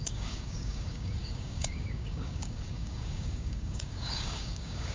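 Wind rumbling on the microphone outdoors, with four sharp clicks spread through and a few faint bird chirps.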